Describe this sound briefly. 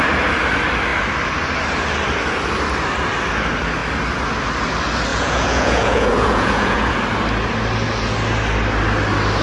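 City road traffic.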